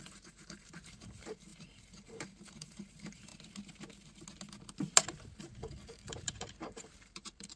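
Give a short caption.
Screwdriver turning the worm screw of a metal hose clamp on a plastic check valve and rubber hose: irregular small clicks and scrapes with handling noise, and a few sharper knocks.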